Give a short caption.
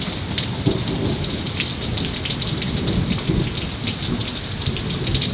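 Steady rain falling on a house's roof edge, gutter and yard, with many close drops clicking.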